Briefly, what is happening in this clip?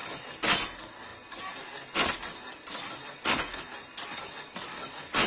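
Battery-powered sugarcane bud cutting machine running.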